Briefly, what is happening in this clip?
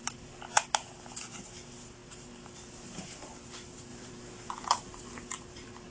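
Small hard-plastic toy accessories clicking and tapping as they are handled and set down.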